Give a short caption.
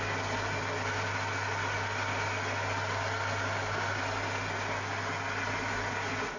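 Philips Series 1200 automatic coffee machine's built-in ceramic burr grinder grinding beans for a cup of coffee: a loud, steady grinding with a motor hum.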